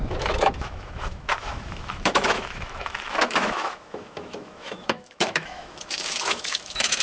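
Irregular knocks, clinks and clatter of hands working on a bus's plastic coolant reservoir and its hoses.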